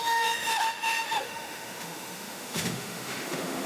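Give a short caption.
Double slat roll forming machine running: a steady mechanical rumble and rattle with scattered clicks and knocks.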